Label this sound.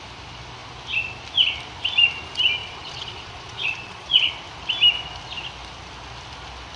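bird song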